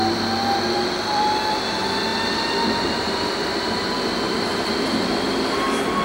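Interior of a Bombardier Flexity low-floor tram accelerating: the electric traction drive whines in several tones that climb steadily in pitch over running noise from the wheels and track, with a steady high whine above. A sharp click sounds near the end.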